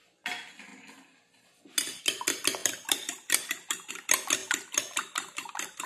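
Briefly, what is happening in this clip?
A metal fork beating two raw eggs in a white bowl.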